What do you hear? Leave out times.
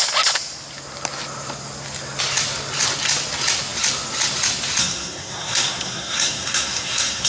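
Airsoft rifles firing.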